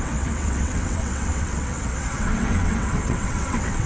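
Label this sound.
car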